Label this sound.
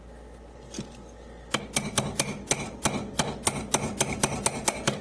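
motor housing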